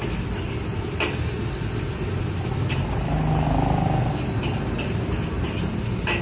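A metal spatula scraping and knocking against a steel wok while fried rice is stir-fried over a gas burner. Two sharp clangs, about half a second in and near the end, with lighter ticks between them, over a steady low rumble.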